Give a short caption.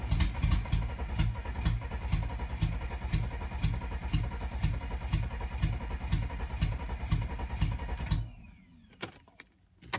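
Mercedes 300TE's straight-six turning over on the starter with an open exhaust (no catalytic converter or muffler), in a steady beat of pulses.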